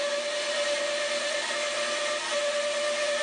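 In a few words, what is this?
bandsaw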